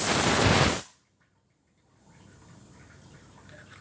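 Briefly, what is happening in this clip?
Serrated knife sawing across a raw eggshell.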